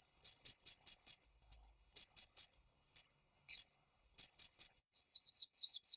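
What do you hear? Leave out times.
Blue-crowned hanging parrot giving thin, very high tsit calls, singly and in quick runs, with a brief buzzy chatter.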